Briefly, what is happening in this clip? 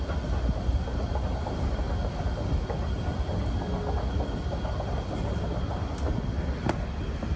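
Long subway-station escalator running: a steady low mechanical rumble with a faint, even whine on top, unchanging throughout.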